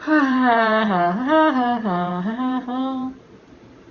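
A woman humming a short, wandering tune for about three seconds, its pitch stepping up and down.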